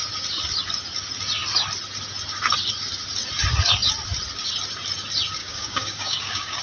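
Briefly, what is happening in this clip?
Hands kneading cow dung into cow urine in a metal basin, a soft wet rubbing and squelching, with small birds chirping in the background.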